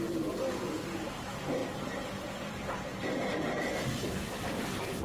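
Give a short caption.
Stainless-steel bowls and pans clanking as they are handled and rinsed, with several sharp metal clanks and water running from a tap.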